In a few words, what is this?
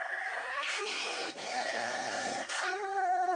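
dog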